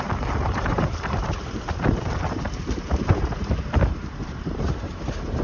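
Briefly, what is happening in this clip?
Wind buffeting the microphone from the cab of a moving truck, in irregular gusts over a steady low rumble of road and engine noise.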